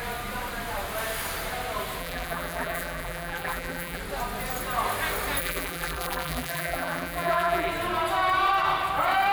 Wuchang St., Taipei City - Anti-nuclear movement
No NUKE, Binaural recordings